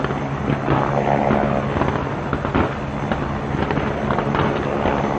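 A fireworks display heard from a distance: irregular bangs and crackles of pyrotechnics going off, some close together, over a steady low hum.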